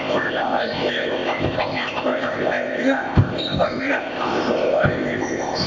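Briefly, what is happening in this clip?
Basketball game sounds echoing in a large gym: a ball bouncing on the hardwood court, short sneaker squeaks, and the voices of players and spectators throughout.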